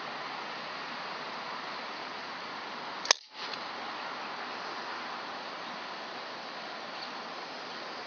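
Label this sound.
air rifle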